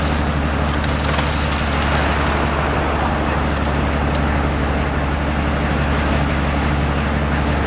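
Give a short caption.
Railway snow blower working through hard-packed snow: a steady low engine drone under the rushing hiss of snow being churned and thrown.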